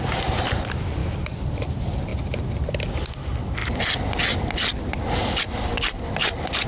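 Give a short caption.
Camp gear being handled by hand: a zippered pouch opened.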